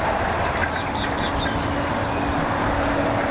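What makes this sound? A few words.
tractor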